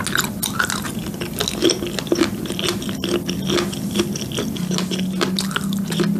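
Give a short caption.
Chewing of rose tteokbokki, chewy rice cakes and fish cake in a creamy sauce, with many short mouth clicks and smacks throughout.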